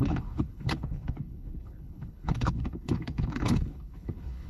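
Irregular rustling and small clattering knocks of trash and loose clutter being rummaged through and gathered up on a car's back seat.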